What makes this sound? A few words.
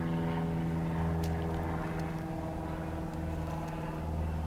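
engine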